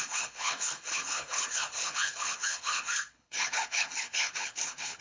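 A hand file rasping across the steel teeth of an old two-man crosscut saw held in a vise, sharpening them: quick, even strokes, about six a second, with a brief pause about three seconds in.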